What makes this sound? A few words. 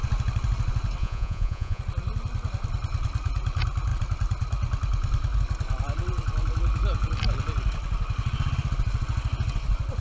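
motorcycle engine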